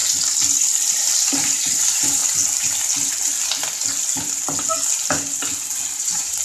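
Sliced onions and green chillies sizzling in hot oil in an aluminium pressure cooker, with a metal spoon scraping and tapping the pan now and then as they are stirred.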